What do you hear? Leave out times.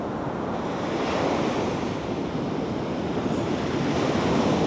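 Ocean surf breaking on a sandy beach.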